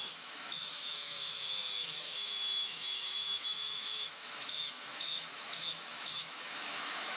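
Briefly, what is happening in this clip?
Angle grinder grinding a metal block held in a vise: a loud, steady, high-pitched grinding hiss with a whine running through it. The level drops briefly a handful of times.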